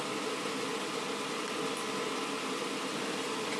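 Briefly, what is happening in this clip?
Steady whir and hum of running fans.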